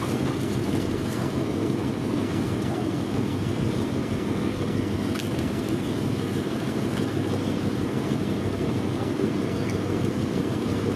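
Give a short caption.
Steady low rumble like an idling engine, with a few faint clicks.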